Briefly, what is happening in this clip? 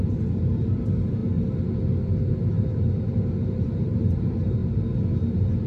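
Airbus A320 cabin noise while the plane taxis: a steady low rumble from the idling engines and cabin air, with a faint steady hum above it.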